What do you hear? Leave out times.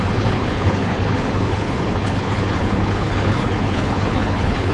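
Steady street traffic noise with a low hum underneath.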